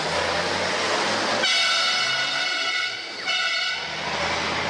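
A truck's horn sounding two long blasts, the first starting about one and a half seconds in and the second about a half-second after the first stops, over an engine running.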